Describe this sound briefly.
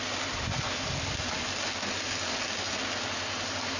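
Bean sprouts and minced chicken sizzling in a frying pan while being stir-fried and tossed with chopsticks: a steady frying hiss.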